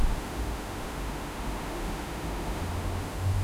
THe wind moves the leaves of some trees on a hill. The recorder is placed inside the little house with thw windows and door open.